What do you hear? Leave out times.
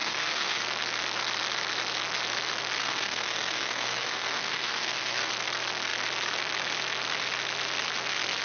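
Steady drone of a single-engine light aircraft's engine and propeller heard from inside the cockpit, with a steady low hum under a dense rush of airflow noise, on the landing approach.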